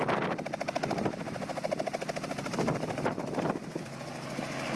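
Small two-bladed helicopter lifting off and climbing away: fast, even rotor chop over engine noise, with a few gusty rushes of air, easing off a little about three and a half seconds in.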